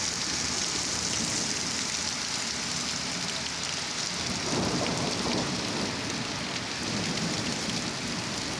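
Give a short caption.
Heavy rain pouring onto a paved street, a steady loud hiss.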